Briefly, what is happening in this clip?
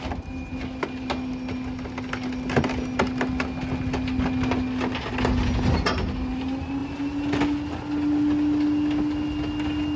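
Pak-Mor rear loader garbage truck's packer crushing plywood and construction debris in the hopper.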